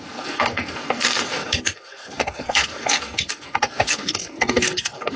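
Ratcheting torque wrench tightening motorcycle brake disc bolts to 22 Nm: a run of irregular sharp clicks and metal rattles.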